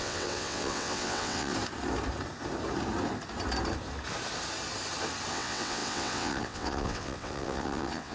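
Hot water extraction carpet-cleaning wand hissing with suction and spray as it is worked across shag-like carpet. The hiss comes and goes in strokes of about two seconds, over a steady low rumble.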